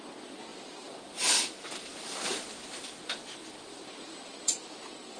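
Daesung elevator car running down a floor: a steady hum of travel, broken about one and a half seconds in by a brief loud rush of noise, then a softer rush and a couple of sharp clicks.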